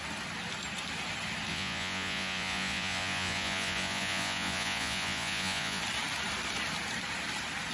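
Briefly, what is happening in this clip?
OO gauge model freight train of container wagons rolling past on metal track: a steady rushing hiss of wheels on rail.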